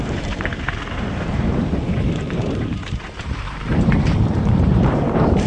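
Wind buffeting a GoPro's microphone while a Trek Slash mountain bike's tyres rumble over a dirt and rock trail at speed, with sharp rattles and clicks from the bike. The noise dips briefly about two and a half seconds in, then comes back louder.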